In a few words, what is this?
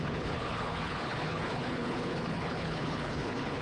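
tractor engine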